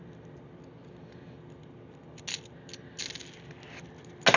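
Handling noise: light clicks and rattles of a hard plastic fishing lure and its hooks being handled, then rustling that ends in a loud, brief scuff near the end.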